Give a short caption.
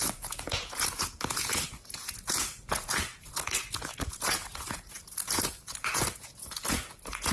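Hands squeezing, kneading and stretching homemade slime with foam pieces and beads mixed in, making a dense run of sticky crackles, pops and clicks.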